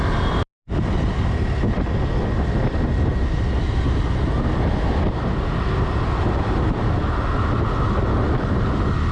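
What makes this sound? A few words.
vehicle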